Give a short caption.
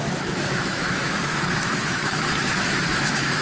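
Miniature railway passenger train running along the track: a steady rumble and clatter of the carriage wheels on the rails, with scattered clicks.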